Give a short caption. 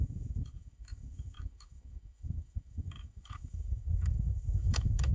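Scattered clicks and knocks from handling a scoped Browning 7mm Remington Magnum rifle rested on sandbags.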